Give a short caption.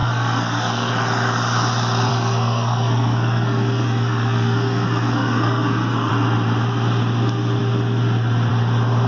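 Tigercat 720E wheeled feller buncher running close by, its diesel engine holding a steady, loud drone as the machine moves.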